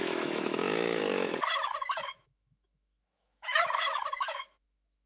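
A small motorbike engine runs with its pitch rising and falling, then cuts off abruptly about a second in. A male domestic turkey then gobbles twice, the second call longer than the first.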